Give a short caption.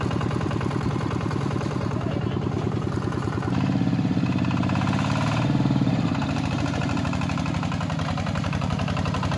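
Single-cylinder diesel engine of a two-wheel walking tractor running under load with a rapid, steady chugging.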